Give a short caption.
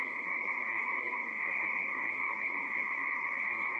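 A dense, unbroken spring breeding chorus of many male Pacific tree frogs, their calls overlapping into one steady din.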